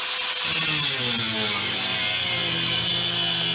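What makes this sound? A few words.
angle grinder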